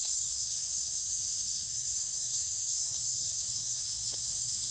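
Steady high-pitched drone of an insect chorus, with a low steady hum underneath and a couple of faint short rustles about three and four seconds in.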